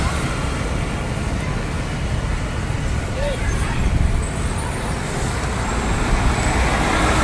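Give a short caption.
Road traffic passing.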